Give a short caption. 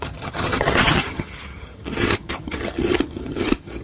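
Dry, powdery snowballs of refrozen shaved ice being bitten and chewed: a steady run of sharp, crisp crunches.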